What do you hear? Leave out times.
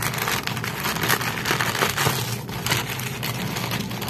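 Thin plastic courier mailer crinkling and rustling as it is handled and cut open with scissors.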